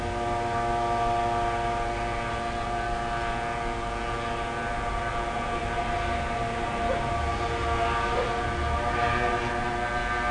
VILLAGE AFTERNOON AMBIENCE
Quiet afternoon atmosphere in the small village
afternoon, ambience, country, countryside, field-recording, moped, rural, village